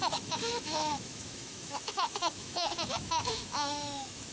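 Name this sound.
baby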